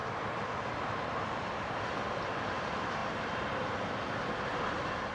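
Steady outdoor hum of distant urban traffic, with no distinct events, fading out near the end.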